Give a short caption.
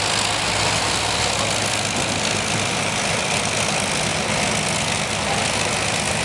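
Four Rolls-Royce Merlin V12 engines of an Avro Lancaster running at taxi power, a loud steady drone as the bomber taxis past.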